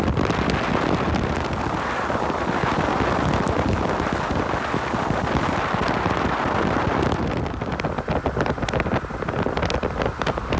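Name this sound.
wind noise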